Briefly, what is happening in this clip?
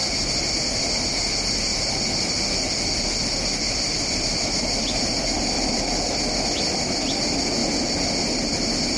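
A steady, high-pitched chorus of insects buzzing without a break.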